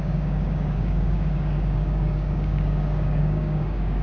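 Heavy diesel engine of a bored-pile drilling rig running steadily, a constant low drone.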